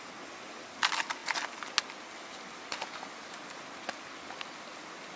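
Woven bamboo basket handled and set down over a black pan, with a quick cluster of rattling, scraping clicks about a second in and a few lighter single taps after it.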